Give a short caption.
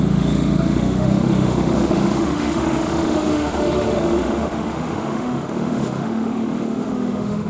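A heavy truck's diesel engine runs under load as it climbs a steep grade.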